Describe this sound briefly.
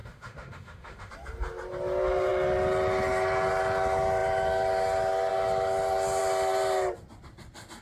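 Steam whistle of locomotive US Sugar 148 sounding a chord of several notes in four long blasts, with two quick short toots just before the last one, the pattern whistled for a road grade crossing.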